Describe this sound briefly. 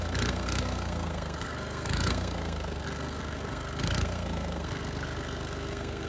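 Small single-cylinder air-cooled diesel engine running, its throttle blipped again and again.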